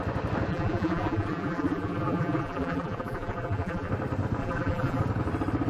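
Royal Enfield motorcycle's single-cylinder engine running under way with a fast, even beat, heard from the rider's seat as the bike rides through a shallow stream and onto a dirt track.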